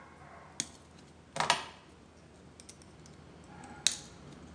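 Small metal clicks from a pocket multitool pliers being handled and its folding tools pried open: one just under a second in, two close together a little later, and another about four seconds in.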